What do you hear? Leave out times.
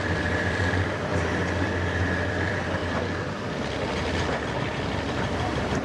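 Caterpillar 385B LME mass excavator's diesel engine running steadily under load while it digs, with a deep hum that swells for long stretches and a high whine that comes and goes over it.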